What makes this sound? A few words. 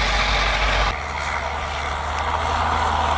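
locomotive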